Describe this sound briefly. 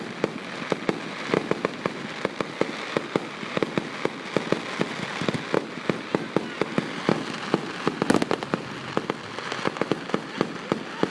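Aerial fireworks display: a continuous barrage of rapid pops and crackles from bursting shells.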